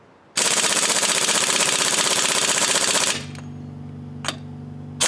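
AC Delco air impact wrench hammering on a lug nut of a Workhorse W22 front wheel, in a burst of about three seconds and a second short burst near the end. The nut does not break loose, because it is torqued beyond what the wrench can deliver. A steady low hum runs between the bursts.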